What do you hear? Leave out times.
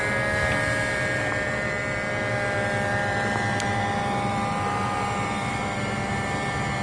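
Small brushless electric motor and propeller of a micro RC plane whining in flight, running on a one-cell LiPo at full throttle.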